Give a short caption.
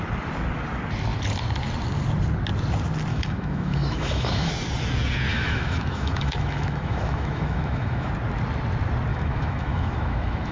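Steady wind rumble on the microphone.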